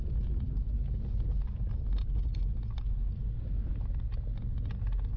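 A vehicle driving slowly up a gravel mountain track, heard from inside the cabin: a steady low rumble of engine and tyres, with small scattered clicks of stones under the tyres.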